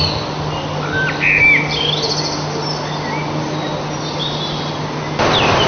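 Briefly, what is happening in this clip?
Wild songbirds singing and calling in short, pitch-sweeping phrases over a faint steady low hum.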